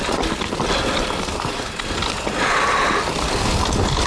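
Mountain bike rolling down a dirt trail: tyre noise on the ground and wind on the microphone, with clicks and rattles from the bike over bumps and a short hiss about three seconds in.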